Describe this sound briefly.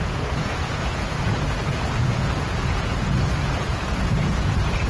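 Steady rain falling on garden leaves and a patio.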